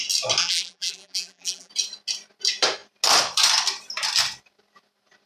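Metal parts of a Craftsman bench grinder clinking and rattling as they are handled during disassembly: an irregular run of sharp clinks and knocks that stops about four and a half seconds in.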